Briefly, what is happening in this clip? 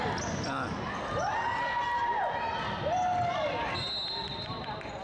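Basketball game on a hardwood gym floor: sneakers squeaking in short rising-and-falling squeals, the ball bouncing, and voices echoing in the hall.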